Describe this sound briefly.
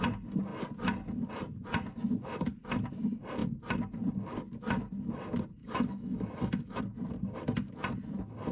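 Mono basin tap being tightened onto the worktop from below.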